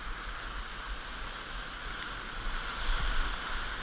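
Rushing whitewater of a river rapid in high water, all around a kayak running through it: a steady, noisy rush that swells about three seconds in.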